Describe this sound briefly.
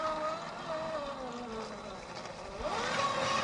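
RC4WD Trail Finder 2 scale crawler's electric drivetrain whining as it claws up steep wet rock, the pitch wavering up and down with the throttle.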